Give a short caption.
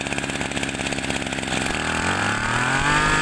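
Shindaiwa backpack brush cutter's small two-stroke engine running.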